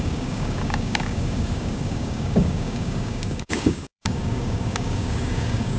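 Steady low rumble of a dump truck's engine running. The sound breaks off for a moment about three and a half seconds in.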